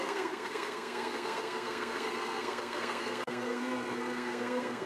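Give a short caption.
Blendtec countertop blender running on high, blending frozen fruit and water into a purée: a loud, steady motor whine.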